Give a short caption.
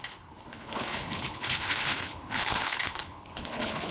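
Clam shells clattering and clinking in a metal mesh strainer as they are scooped from hot water and tipped into a bowl, in irregular bursts.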